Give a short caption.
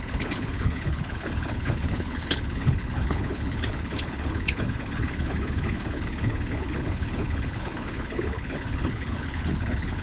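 Boat's engine running steadily at low speed, a low rumble heard from inside the hull. A few light clicks and taps sound over it.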